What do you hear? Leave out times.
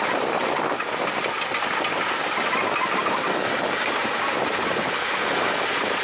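Crawler bulldozer's diesel engine running as it pushes earth, with its steel tracks clanking irregularly throughout.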